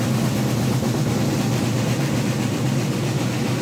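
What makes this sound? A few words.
drum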